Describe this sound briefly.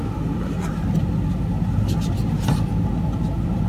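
Cardboard punch-out sheets being handled and slid over one another, giving light rubbing and a few faint taps over a steady low room hum.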